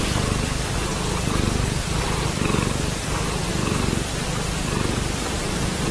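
A domestic cat purring faintly and steadily, close to the microphone.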